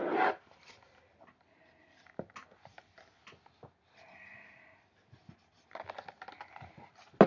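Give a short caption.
Pages of a large book being turned and the book handled.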